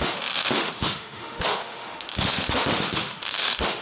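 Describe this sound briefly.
Aerial fireworks going off in quick succession: a dense run of bangs, launch thumps and crackling bursts.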